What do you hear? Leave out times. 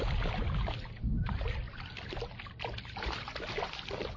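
Hooked bream splashing at the water surface beside a kayak as it is played in, a run of irregular splashes and sloshes.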